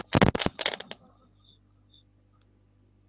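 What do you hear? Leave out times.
A quick run of sharp clicks, knocks and scrapes from something being handled right against a microphone, heard over an online video call.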